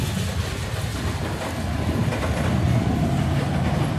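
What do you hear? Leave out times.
Freight train cars rolling past close by: a steady low rumble of steel wheels on rail.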